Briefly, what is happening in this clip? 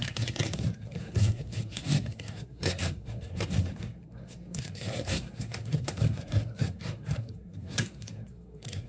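A knife sawing through the crackling skin and meat of a roast pork knuckle on a cutting board.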